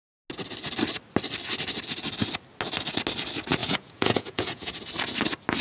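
Chalk scratching and tapping on a chalkboard, as in writing: a scratchy hiss with many sharp, irregular taps, starting about half a second in.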